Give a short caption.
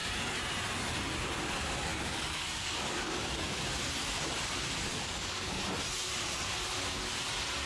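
Steady hiss of high-pressure water spraying from a self-serve car-wash wand.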